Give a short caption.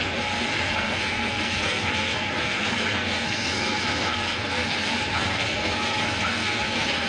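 Large motor-driven lathe running steadily while a cutting tool shaves a tamarind-wood log, a continuous hiss of cutting over the machine's hum.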